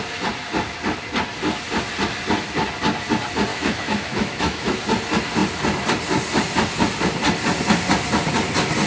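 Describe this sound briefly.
Bulleid Battle of Britain class Pacific No. 34072 '257 Squadron', a three-cylinder steam locomotive, working a train away with a regular chuffing exhaust beat that quickens and grows louder as it nears.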